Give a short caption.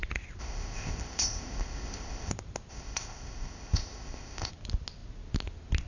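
Close-miked ASMR mouth sounds: wet lip smacks and clicks, mixed with the clicks and taps of a lip-gloss tube and wand being pumped and handled right at the microphone. A dense, uneven run of sharp clicks goes on throughout, over a low, steady hum in the first two-thirds.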